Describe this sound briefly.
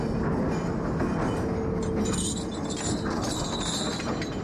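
Trawler deck machinery running: a steady mechanical drone of the winches and net drum, with a hum at two held pitches.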